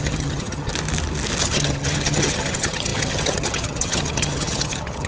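Plastic snack bag of pork rinds crinkling as it is tipped and shaken over a bowl, the rinds and crumbs spilling out. A dense, irregular crackle goes on throughout.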